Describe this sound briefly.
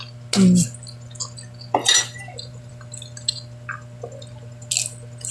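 Handling of a plastic-wrapped cracker pack.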